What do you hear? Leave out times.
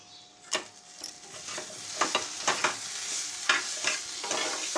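A metal spoon stirring and scraping mashed banana stem in a nonstick pot.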